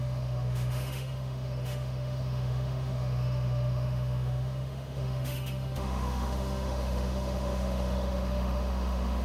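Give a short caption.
Diesel engines of a JCB 3DX backhoe loader and a farm tractor running while they work the pit.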